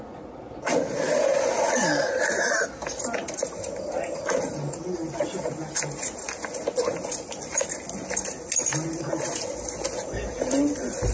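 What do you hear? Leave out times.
Indistinct, muffled voices.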